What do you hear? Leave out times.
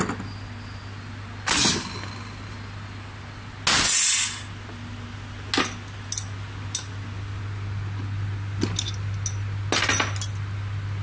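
Pneumatic cable stripping machine and metal parts being handled: sharp clicks and clinks with a few short hissing bursts over a steady low hum.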